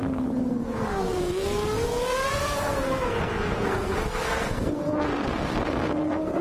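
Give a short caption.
Hexacopter's six Tiger MN1806 2300kv brushless motors with GemFan 5x3 two-blade props whining at high throttle. Their pitch rises and falls as the craft manoeuvres, with heavy wind rush on the GoPro's microphone.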